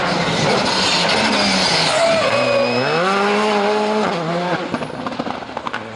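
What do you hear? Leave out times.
Škoda Fabia rally car's turbocharged four-cylinder engine revving hard through a tight corner.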